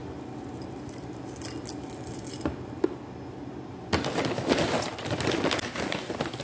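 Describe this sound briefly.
Dry granola crackling and rustling as it is handled and added to a bowl of yogurt: a few light clicks.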